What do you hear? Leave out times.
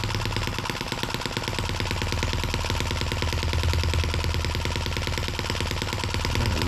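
A cordless drill driver spins over a brass M17B single-cylinder model engine fitted with an oversized Traxxas nitro carburetor. The engine catches and runs on its own with a rapid, even string of firing beats. It is running a little rough, and needs its low-speed mixture tuned to smooth it out.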